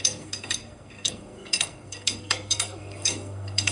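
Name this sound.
metal tool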